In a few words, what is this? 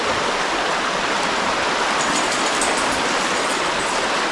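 stream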